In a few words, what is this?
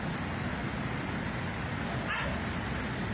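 dog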